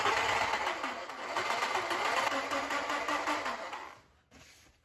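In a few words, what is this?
power scraper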